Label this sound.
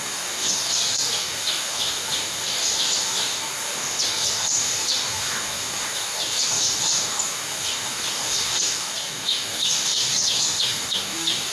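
chirping animal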